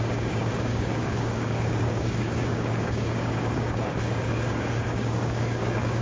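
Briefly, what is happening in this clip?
Mercury 115 Pro XS outboard motor running at speed, with rushing water from the hull and wake and wind on the microphone.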